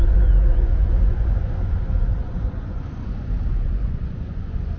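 A motor vehicle's engine rumbling as it passes close by and moves off, loudest at the start and fading away; its engine hum drops out about one and a half seconds in, leaving the general street rumble.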